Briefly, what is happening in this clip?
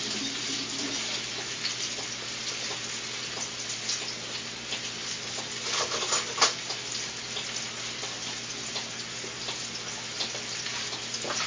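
Flour-dredged beef roast sizzling and crackling in hot oil in a skillet over medium-high heat, browning.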